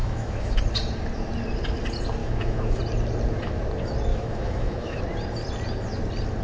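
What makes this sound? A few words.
wind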